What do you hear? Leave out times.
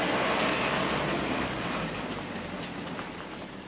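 Willys CJ-2A Jeep's four-cylinder Go-Devil flathead engine running as the Jeep drives off and comes back.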